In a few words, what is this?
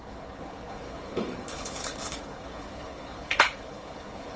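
go stones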